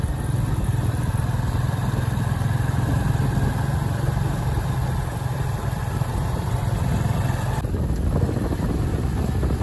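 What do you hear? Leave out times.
Hero Honda CD100's 97cc single-cylinder four-stroke engine running steadily as the motorcycle rides along.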